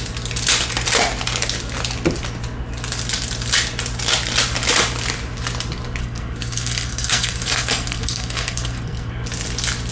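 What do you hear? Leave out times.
Hockey trading-card pack wrappers crinkling and tearing as packs are ripped open by hand, in a string of irregular crackles and rips, over a steady low hum.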